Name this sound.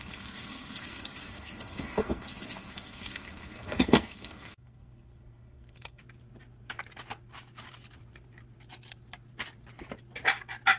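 tap water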